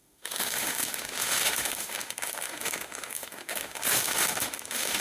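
Clear plastic garment bag being pulled open by hand, crinkling continuously from about half a second in, with a loud crackle about four seconds in.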